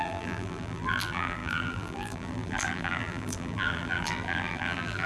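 Hands cracking and peeling the shell of a large cooked tiger prawn, giving a few sharp clicks. Fowl call repeatedly in the background.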